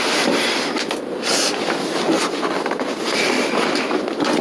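Scissors slitting the packing tape along a cardboard box's flap, heard as brief scraping hisses mixed with short clicks and knocks of the cardboard being handled.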